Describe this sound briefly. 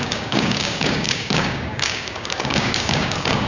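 Step team performing a routine: rhythmic stomps on a hardwood court floor in unison, a dense run of sharp strikes.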